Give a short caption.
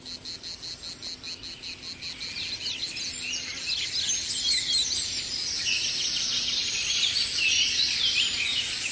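Crickets chirping in a rapid, even pulse, fading in from silence.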